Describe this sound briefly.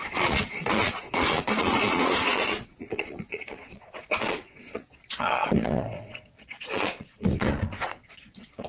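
Close-up eating sounds of a cooked sheep's head: meat and bone pulled apart by hand.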